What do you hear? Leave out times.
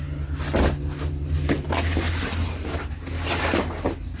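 A few short, sharp knocks.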